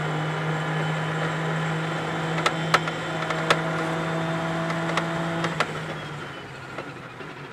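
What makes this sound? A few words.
race car engine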